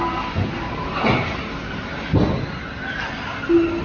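Electric 4WD RC buggies with 13.5-turn brushless motors racing on a carpet track in a large echoing hall: three dull thumps in the first few seconds, as cars land and knock on the track, over a steady background. A short, steady tone sounds briefly near the start and again near the end.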